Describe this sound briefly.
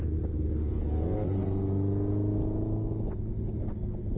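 Honda CBX 750 cafe racer's engine running under way, with wind rush.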